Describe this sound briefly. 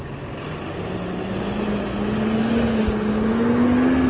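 Garbage truck engine running steadily at the curb.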